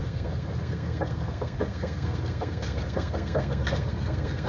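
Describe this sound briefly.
Sherman tank's engine running steadily at low revs as the tank crawls across a Bailey bridge, with a few sharp knocks over the steady rumble.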